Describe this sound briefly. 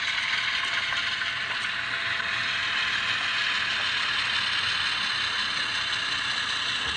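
HO scale model diesel locomotive running as it shoves a cut of gondolas.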